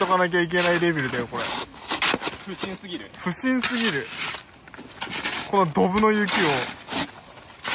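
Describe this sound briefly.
Men's loud voices over a shovel chopping and scraping into a pile of hard, icy snow, with several sharp knocks as the blade strikes frozen chunks.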